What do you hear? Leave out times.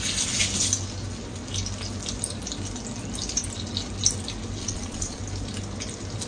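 Tortang talong (egg-coated eggplant) frying in oil in a nonstick pan: a steady sizzle with frequent sharp pops and crackles.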